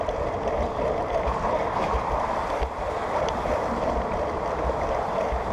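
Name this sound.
wind and traffic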